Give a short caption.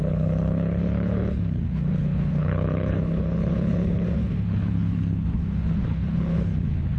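Vehicle engine during a ride: it holds a steady note.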